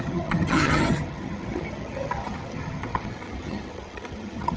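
Hand-tool work on a kids' ride-on car's steering motor bracket: a screwdriver turning out a screw, with a few light clicks and a short scraping rattle about a second in. Scattered faint clicks and knocks follow as the plastic steering motor housing is handled.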